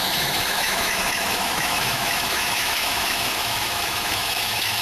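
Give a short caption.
Steam train on the move.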